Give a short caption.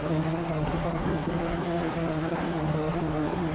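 Many honey bees buzzing at a hive entrance: a steady, even hum from the crowd of bees.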